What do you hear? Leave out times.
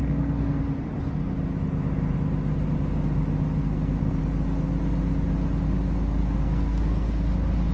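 Bus engine and drivetrain heard from inside the passenger saloon, pulling hard.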